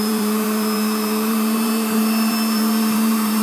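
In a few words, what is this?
drill press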